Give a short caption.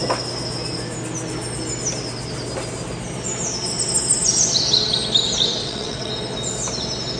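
Pages of a large, heavy book being turned by hand.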